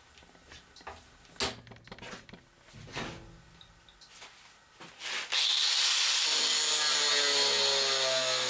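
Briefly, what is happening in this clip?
Handheld electric angle grinder cutting through a steel bolt.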